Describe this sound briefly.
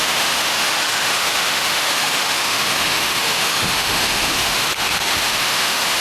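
A hailstorm, with hail and rain pelting pavement and a balcony ledge: a dense, steady hiss with a few faint ticks.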